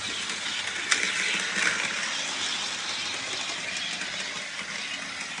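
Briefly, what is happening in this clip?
HO scale electric model train running around the track, a steady whir of its motor and wheels on the rails.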